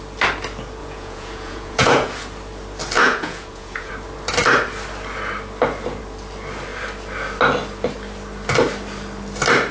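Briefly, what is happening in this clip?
A kitchen knife slicing an onion on a wooden cutting board.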